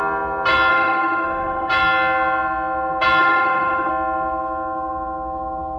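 Chimes struck one note at a time, each ringing on and slowly dying away. Three strikes about a second and a quarter apart, the last left to ring out.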